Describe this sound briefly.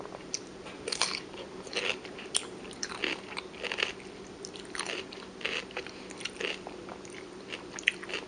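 Close-miked chewing of crunchy raw food: irregular sharp crunches and crackles from bites and chewing, with no regular rhythm.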